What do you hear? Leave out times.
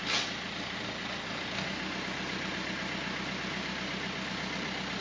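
Engine of a small crane running steadily while it lifts a marine generator.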